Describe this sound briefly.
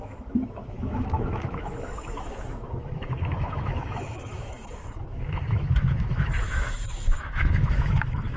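Scuba diver breathing through a regulator underwater.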